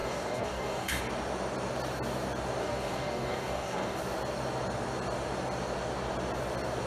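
Steady background noise with a low hum starts abruptly about a third of half a second in, after silence. A single sharp click comes about half a second in.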